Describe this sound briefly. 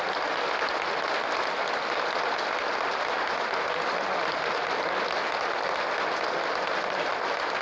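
Sustained applause from a large gathering of people clapping, dense and steady.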